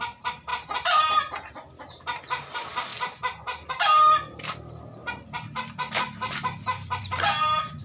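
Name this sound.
chicken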